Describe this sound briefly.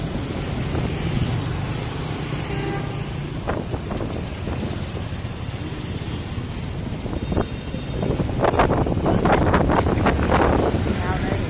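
Street traffic with motorbikes passing and a steady low engine hum.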